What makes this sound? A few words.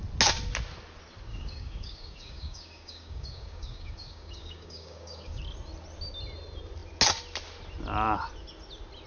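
air rifle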